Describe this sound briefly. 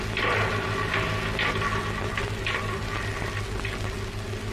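Rotary telephone being dialled: scattered faint clicks over the hiss, crackle and steady low hum of an old film soundtrack.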